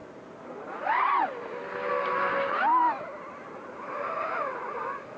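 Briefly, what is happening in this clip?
Racing quadcopter's brushless motors (Cobra 2204 2300kV on 5-inch three-blade props) whining as the throttle is punched and cut, the pitch swinging up and down in several swells.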